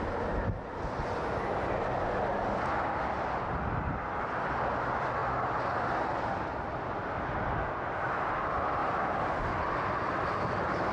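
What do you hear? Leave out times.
Heavy motorway traffic: a continuous roar of tyres and engines from lorries and cars passing at speed, swelling and easing as vehicles go by.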